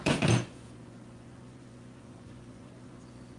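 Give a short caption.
Hand tool work on a metal CO2 regulator: a few light metal clicks.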